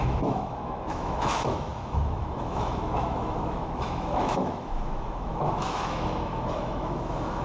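Ice hockey play close to the goal: skates scraping the ice over a steady rink noise, with about six sharp clacks and knocks from sticks, puck and boards, the loudest about one and a half, four and a half and five and a half seconds in.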